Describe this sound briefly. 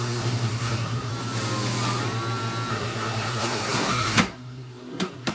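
Stainless steel centrifugal juicer running with a steady motor hum and a high whine while pineapple pieces are pushed down its chute, the noise growing louder and the whine dipping in pitch under load.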